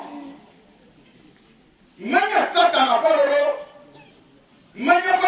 Togbe Tawiah St, Ho, Ghana - church of ARS beginning of service
It was just after darkness fell we arrived at the church. Service was in the open air and a big fire was lightning the place. There we portrets of Wovenu and a small amplifier with microphone.